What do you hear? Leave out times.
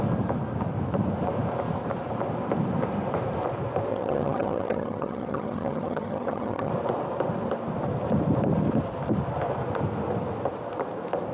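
Onewheel Pint electric board rolling over sidewalk slab joints.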